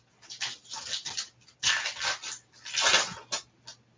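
Foil wrapper of a Topps Stadium Club Chrome card pack crinkling and tearing as it is opened by hand, in a series of short rustling bursts.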